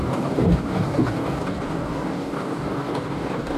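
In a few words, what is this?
ambient noise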